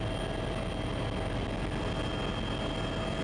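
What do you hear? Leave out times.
Helicopter cabin noise in level flight: a steady drone of turbine and rotor with a constant whine over it, heard from inside the cabin.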